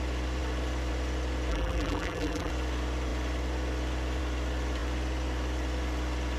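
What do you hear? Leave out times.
John Deere 1023E compact tractor's three-cylinder diesel engine running steadily.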